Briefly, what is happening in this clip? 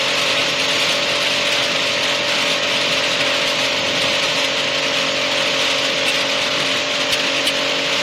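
Challenger ultralight's liquid-cooled engine and pusher propeller running steadily at taxi power, holding an even pitch with no change in speed.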